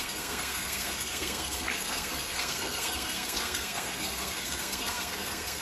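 Water running from the tap into a bathtub, filling it: a steady rush of water that keeps an even level throughout.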